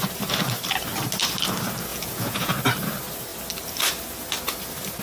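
Husky sniffing and chewing at a cut-open pumpkin and its scattered seeds: faint, irregular clicks and crunches.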